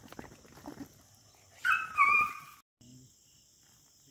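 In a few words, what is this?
dog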